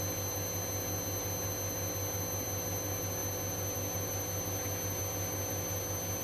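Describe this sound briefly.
Hoover Dynamic Next washing machine in its final spin, holding a steady high speed: an even hum with fixed high-pitched whine tones from the motor.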